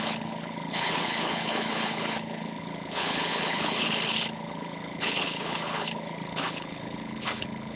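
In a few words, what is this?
airbrush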